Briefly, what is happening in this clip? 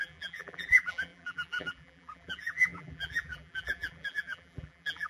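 Cockatiel whistling.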